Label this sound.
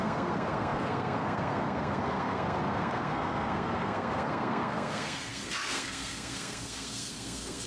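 ambient noise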